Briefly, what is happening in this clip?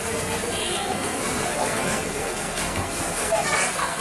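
Children's voices calling and chattering over steady splashing as young swimmers kick through pool water.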